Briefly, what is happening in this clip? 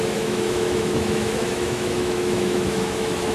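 Large car ferry under way: a steady machinery drone with a few low hum tones, over wind rushing on the microphone and churning propeller wash.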